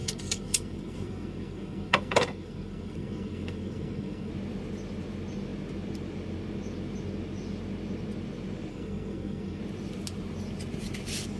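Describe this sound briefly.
Steady low mechanical hum throughout.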